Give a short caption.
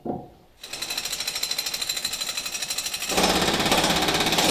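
Power-tool work on a wooden boat hull: a rapid, evenly repeating rattling hammer tool in two long stretches, with three sharp knocks between them.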